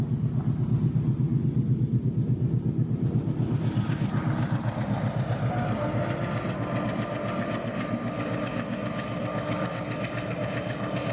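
Diesel locomotive hauling a passenger train past, its engine throbbing in a steady pulse. From about three and a half seconds in, the rattle and clicking of wheels and coaches on the track grows in.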